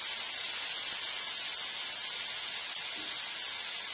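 Chicken and vegetables sizzling in a hot disco (steel disc pan), a steady frying hiss that eases slightly over the few seconds.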